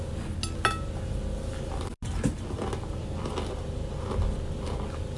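Baked cornstarch chunks being crunched and chewed close to the microphone, with fingers scraping the powder in the bowl. There are a couple of sharp clicks about half a second in and a dull thump near the end, over a steady low hum.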